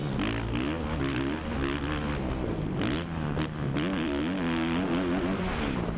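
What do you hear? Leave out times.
Onboard sound of a four-stroke 450 motocross bike racing on a dirt track. The engine revs rise and fall over and over with throttle and gear changes. Short knocks from the bumpy track come through the engine note.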